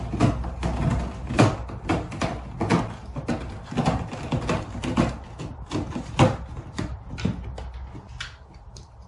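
A cat raking its claws across a cardboard scratcher in quick scratching strokes, about two or three a second, stopping about seven and a half seconds in.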